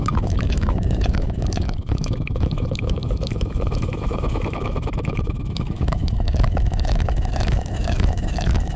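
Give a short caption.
Close-miked ASMR 'helicopter' trigger.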